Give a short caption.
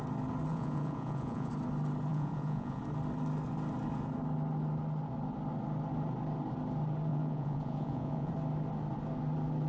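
A steady, engine-like drone holding a nearly even pitch with only slight rises and falls. It is the simulated engine sound played by the electric go-karts.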